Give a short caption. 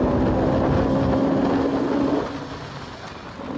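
Four-wheeler (ATV) engine running under the rider, its pitch rising and falling as the throttle is opened and closed.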